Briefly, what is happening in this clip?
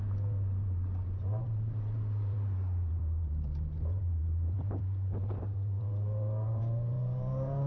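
Turbocharged 2.0-litre flat-four of a 2013 Scion FR-S (Greddy turbo kit, catless front pipe, quad-tip catback), heard from inside the cabin as the car accelerates through the gears.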